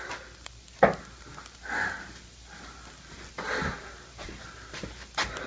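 A single sharp smack of a tennis ball being hit, about a second in, between heavy breaths. Near the end come a run of small clicks and rustles as the phone is picked up and handled close to the microphone.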